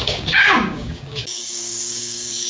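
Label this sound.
dog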